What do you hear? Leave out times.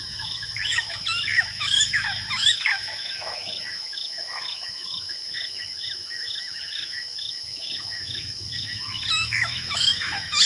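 Bush chorus of several birds calling and chirping.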